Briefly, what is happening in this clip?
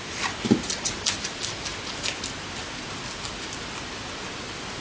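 Guinea pigs biting a crisp lettuce core.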